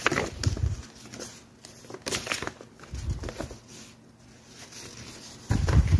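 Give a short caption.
Paper leaflets rustling and crinkling as they are unfolded and handled, in irregular bursts.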